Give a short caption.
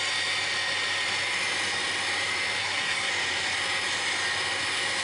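Belt-driven bench buffing machine running steadily with a constant high whine, while a small metal part is held against its spinning cloth mop.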